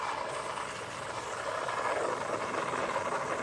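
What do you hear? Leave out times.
Garden hose spray nozzle running water into a plastic bucket of dish-soap water, a steady rushing splash that whips up thick suds.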